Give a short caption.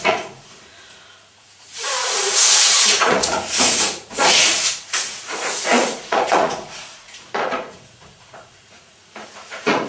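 Hands rubbing and squeaking on a large, partly inflated latex balloon held by its neck, in irregular strokes.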